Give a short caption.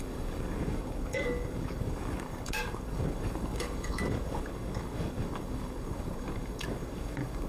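Close-miked chewing of bakso meatballs.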